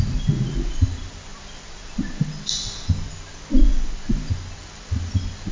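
Irregular low thumps and rumbles picked up by the microphone, with a single sharp click, like a mouse click, about two and a half seconds in.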